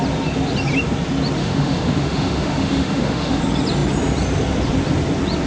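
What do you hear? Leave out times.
Diesel locomotive's engine running with a steady low hum as it comes through the tunnel toward the mouth, with many short bird chirps over it.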